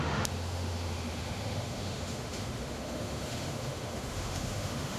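Motorcycle engine running with a steady low hum, with a brief click about half a second in.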